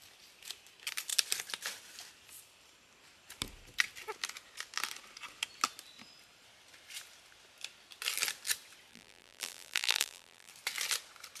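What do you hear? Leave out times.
Dry husk sheaths being torn off fresh bamboo shoots: a run of short, irregular tearing and crinkling sounds, one after another with brief pauses between them.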